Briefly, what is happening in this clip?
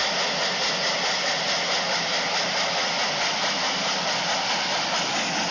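Reading & Northern No. 425, a 4-6-2 Pacific steam locomotive, running at speed: a loud, steady rush of exhaust and motion with a fast, even pulsing beat.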